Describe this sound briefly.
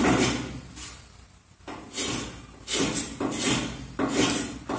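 Hand spokeshave shaving a thin strip of wood held in a vise. One long rasping pass.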